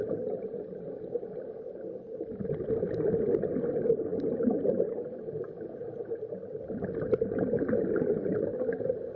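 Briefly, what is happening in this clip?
Scuba regulators venting divers' exhaled air underwater.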